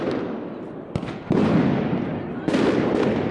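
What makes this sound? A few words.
fireworks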